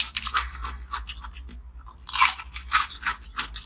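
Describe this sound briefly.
Crunching and chewing of ice.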